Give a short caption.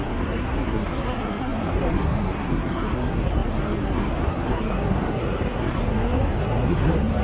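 Ocean waves breaking on the shore, a steady rush of surf with no distinct single impacts.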